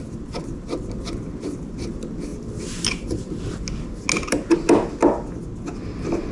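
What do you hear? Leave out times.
Handling noises from model airplane parts being worked on: scattered clicks, taps and rubbing.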